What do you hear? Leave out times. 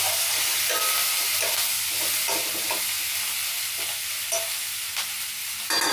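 Chopped onion sizzling in hot oil in a stainless steel kadai, frying until lightly browned.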